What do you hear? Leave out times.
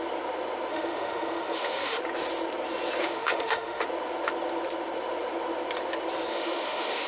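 Small cordless electric screwdriver driving a drill bit, pre-drilling pilot holes into white plastic board, its motor running steadily with a couple of sharp clicks.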